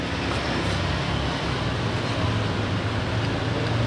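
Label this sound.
vehicle engine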